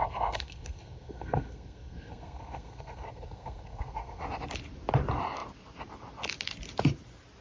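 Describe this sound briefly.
Colored pencil drawing on sketchbook paper: faint scratching strokes broken by a few sharp ticks.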